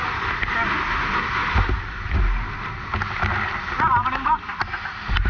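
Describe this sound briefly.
Fire hose water jet spraying with a steady hiss, mixed with indistinct shouting voices and irregular low rumbling knocks.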